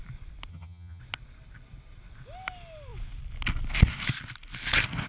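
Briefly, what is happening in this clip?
Snowboard sliding and carving on snow, with wind on a helmet-mounted camera.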